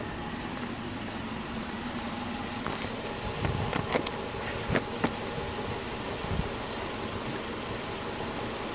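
Subaru Legacy B4 2.5i's 2.5-litre flat-four boxer engine idling steadily, heard at the front of the car with the bonnet open. A few sharp knocks sound between about three and a half and five and a half seconds in.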